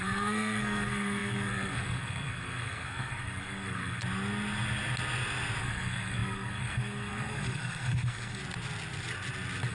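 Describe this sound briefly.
2008 Ski-Doo Summit 800 two-stroke snowmobile engine running under changing throttle, its pitch rising and falling again and again while riding through deep powder.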